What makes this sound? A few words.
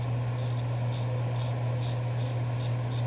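straight razor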